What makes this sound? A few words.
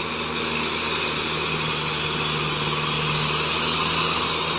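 tractor engine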